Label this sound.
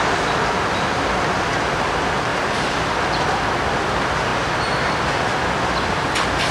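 street traffic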